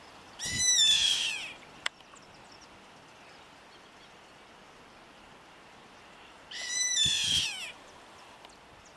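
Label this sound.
bird call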